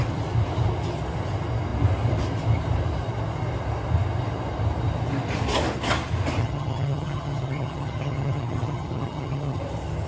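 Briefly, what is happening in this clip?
Freight train of covered hopper wagons rolling across a rail bridge: a steady heavy rumble of wheels on rails.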